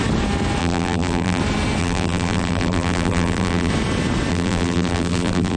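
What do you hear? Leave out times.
A 125 cc TM two-stroke superkart engine being driven hard. Its pitch climbs steadily through each gear and drops at each shift or lift, over and over, under a loud steady rush of noise.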